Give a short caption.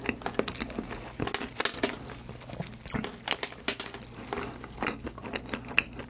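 Close-miked chewing and crunching of profiteroles topped with sliced almonds and chocolate chips: a dense, irregular crackle of crisp bits breaking between the teeth.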